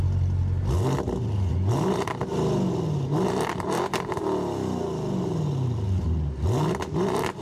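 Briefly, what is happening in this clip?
Audi RS7's twin-turbo V8 running steadily.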